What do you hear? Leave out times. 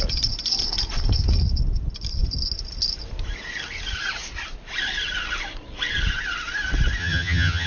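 Wind buffeting the microphone in a strong, uneven rumble.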